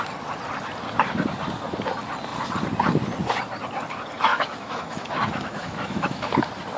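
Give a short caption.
Two yellow Labrador-type dogs play-fighting, panting and vocalising in irregular short bursts as they wrestle and chase.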